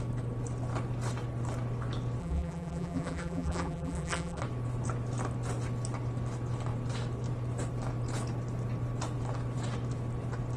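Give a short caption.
Close-miked eating of corn on the cob: many short wet clicks and smacks of biting and chewing kernels off the cob, over a steady low hum.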